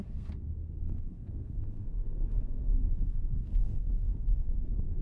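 Low, uneven rumble inside a car, growing louder from about one and a half seconds in, with a few faint clicks.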